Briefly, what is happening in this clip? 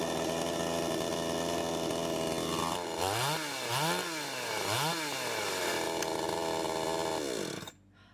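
52cc two-stroke petrol chainsaw being pull-started with the choke pushed in: two sharp pulls each fire it briefly before it dies away.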